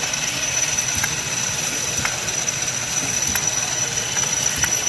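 Small scale-model vertical engine running steadily with a fast, even low chugging, sharp clicks about once a second, and a thin high whine.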